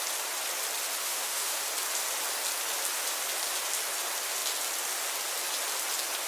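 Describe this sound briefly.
Steady rain: an even hiss of many falling drops that holds at one level throughout, with no lulls or thunder.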